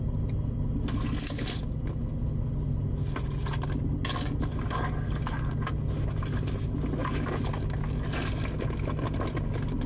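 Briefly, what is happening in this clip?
Car cabin noise: a steady low hum of the moving car, with scattered light metallic clinks and jingles.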